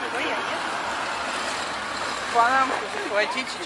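Steady road-vehicle noise from the street, with a voice cutting in briefly a little past halfway through.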